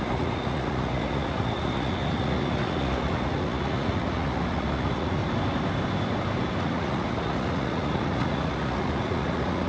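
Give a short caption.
1997 Mack RD690S cement mixer truck's diesel engine running steadily as the truck drives slowly.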